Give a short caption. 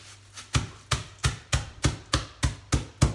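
Wooden mallet pounding garlic bulbs inside a plastic bag on a hard kitchen worktop to crush them.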